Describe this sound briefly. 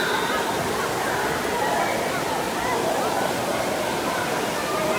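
Steady rush of water pouring from an indoor water park's spray features and splashing in the pool, with a din of many children's voices across the pool hall.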